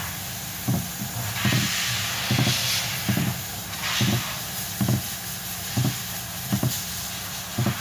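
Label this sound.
steering column bolt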